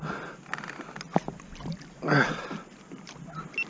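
Water splashing and scattered knocks and clicks around a plastic fishing kayak as a hooked snook is played on rod and reel.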